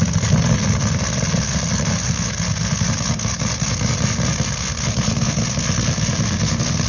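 Big V12 engine of a modified tractor-pulling machine running steadily at low revs, a fast, even low beat with a steady high hiss above it.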